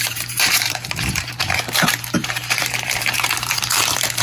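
Foil trading-card pack wrapper crinkling as fingers peel it open, in irregular bursts, louder about half a second in and again near the end.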